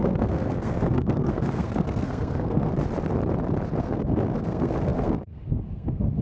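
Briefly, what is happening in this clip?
Strong wind buffeting the camcorder's microphone: a loud, dense, steady rush with no distinct tones.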